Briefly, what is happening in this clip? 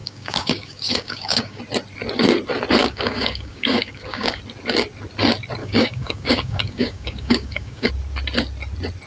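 Crisp toasted rumi-cheese bread slices being bitten and chewed, a quick run of dry crunches with now and then a louder sharp snap as a piece breaks.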